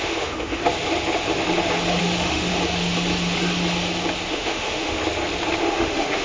Sasino, summerhouse at Malinowa Road, kitchen - appliances
kitchen appliances in operation - fridge compressor, coffee machine, inductive stove (sony d50)